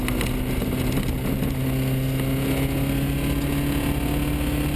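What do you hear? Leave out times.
SAAB 99 Turbo's turbocharged four-cylinder engine, heard inside the cabin: a steady low hum.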